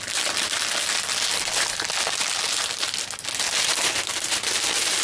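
Thin clear plastic packaging bag crinkling and rustling continuously as it is pulled open and handled, an item being drawn out of it.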